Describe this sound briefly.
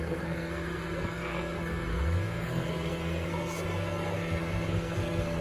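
Off-road vehicle engine running steadily.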